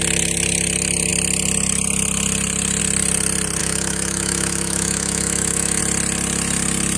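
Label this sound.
water pump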